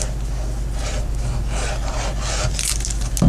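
Liquid glue bottle's applicator tip rubbing across card paper as glue is spread, with a few light clicks. A soft knock about three seconds in as the bottle is set down on the craft mat.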